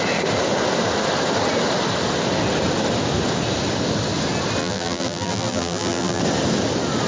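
Small sea waves breaking and washing up a sandy, rocky shore: a steady wash that swells a little about six seconds in.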